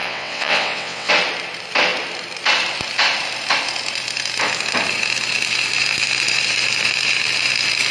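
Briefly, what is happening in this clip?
MIG welding arc from a Koike Wel Handy Multi magnetic welding carriage, a steady crackling hiss.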